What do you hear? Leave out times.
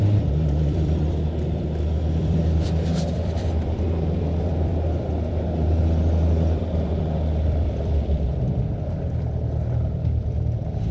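Quaddragon off-road car's engine running as it drives along a rough track, heard from on board, its note shifting up and down with the throttle over a steady rumble from the car and track.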